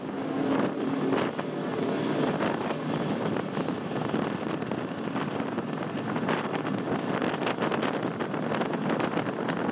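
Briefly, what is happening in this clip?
Three Mercury 600 hp V12 Verado outboards running steadily at speed. The engine sound is mixed with rushing water from the wake and heavy wind on the microphone.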